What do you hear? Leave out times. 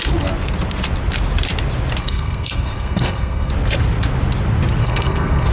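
Small clicks and knocks of a plastic drain pipe and its fittings being handled and pushed into place.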